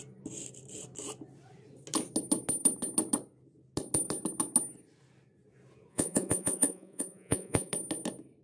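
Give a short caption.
Hand wire brush scrubbing rust off a pair of needle-nose pliers: scraping back-and-forth strokes of wire bristles on metal.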